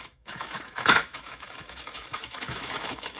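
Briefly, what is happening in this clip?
Thin clear plastic bags holding model-kit sprues crinkling and rustling as they are handled.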